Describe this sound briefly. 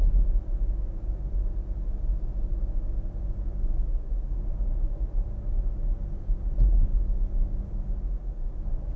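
Steady low road rumble from a car cruising at about 70 km/h, heard from inside the cabin, with a faint low engine hum that comes and goes.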